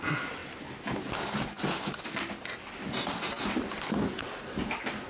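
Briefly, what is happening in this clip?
Scattered light knocks and clicks.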